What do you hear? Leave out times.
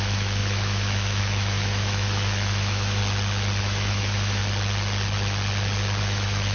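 Steady electrical hum, strongest low near 100 Hz with a weaker overtone above it, under a loud, even hiss that does not change.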